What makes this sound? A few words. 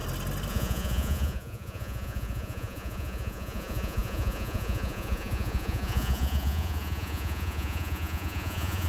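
bulldozer engine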